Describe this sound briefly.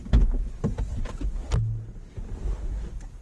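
A pickup truck's door opening and being pushed shut: a few clicks and knocks of the latch and of someone climbing out.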